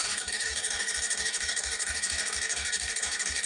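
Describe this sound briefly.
Honda CB125R's electric starter cranking its single-cylinder engine, with a steady whine and rapid, even pulses.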